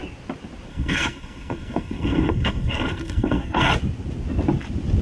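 Hand plane shaving a wooden plank: two strong strokes, about a second in and just before the four-second mark, with lighter scrapes and small knocks of the tool on the board between them.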